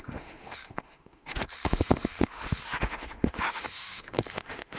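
Fast, irregular clicking and rattling of a fishing reel being worked during slow jigging, starting about one and a half seconds in.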